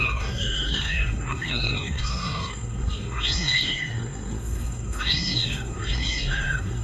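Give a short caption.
Kittens meowing over and over.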